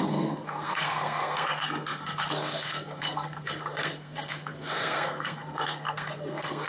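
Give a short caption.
Metal hex key clicking and scraping against a scooter disc brake caliper's mounting bolt as the bolt is turned, in irregular small knocks and rubs. A steady low hum runs underneath.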